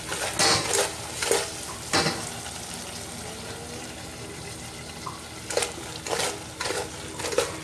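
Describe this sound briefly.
A spoon stirring marinated mutton and onions in an open pressure cooker, knocking and scraping against the metal pot.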